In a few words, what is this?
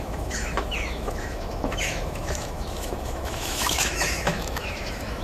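bird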